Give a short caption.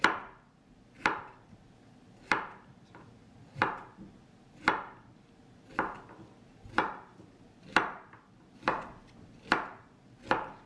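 Chinese cleaver cutting a peeled celtuce stem into chunks on a wooden cutting board.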